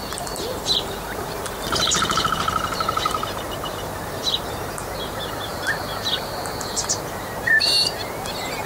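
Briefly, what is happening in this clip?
Birds calling: many short high chirps over a steady high trill.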